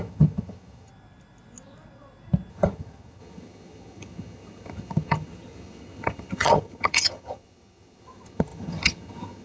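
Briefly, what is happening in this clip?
Small steel parts and a flat screwdriver clicking and knocking against the frame of a revolver-shaped vintage oil lighter as it is handled and reassembled: about ten separate sharp clicks.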